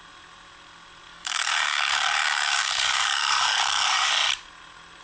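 Ryobi ONE+ cordless rotary tool at minimum speed, its cut-off wheel cutting into cardboard: a loud, harsh grinding starts suddenly about one and a half seconds in and stops abruptly about three seconds later.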